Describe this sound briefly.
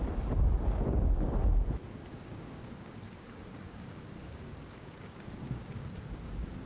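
Heavy rain pouring steadily on trees and undergrowth.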